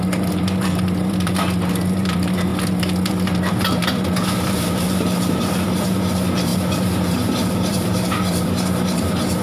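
Steel ladle and spatula scraping and clinking against a wok as rice is stir-fried, over a steady low mechanical hum.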